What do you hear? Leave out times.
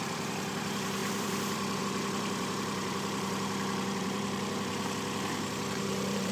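An engine idling steadily, its pitch and level unchanging throughout.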